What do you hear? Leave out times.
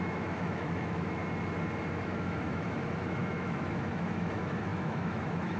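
Vögele Super 1800-2 crawler asphalt paver running, its diesel engine giving a steady, even drone with a few faint steady whining tones over it.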